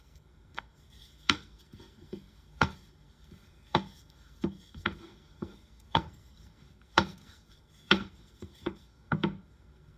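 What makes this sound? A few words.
cutting board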